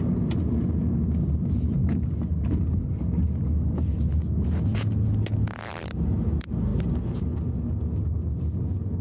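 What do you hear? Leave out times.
Car cabin noise while driving: a steady low engine and tyre rumble. It dips briefly.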